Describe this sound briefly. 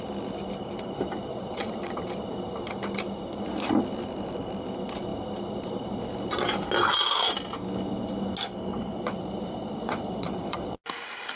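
Hands working with small metal parts and tools on a hard tabletop: scattered clicks, clinks and knocks as a blender motor, a metal speaker cap and a ruler are picked up, set down and slid about, with a few short scrapes.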